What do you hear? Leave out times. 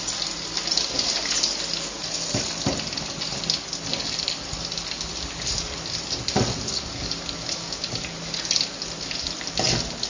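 Chicken pieces frying in hot oil in a wok, a steady sizzle with fine crackling.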